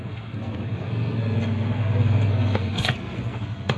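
A low droning hum that swells for a second or so and then eases off, with a few sharp clicks near the end.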